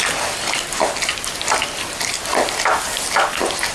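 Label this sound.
dog licking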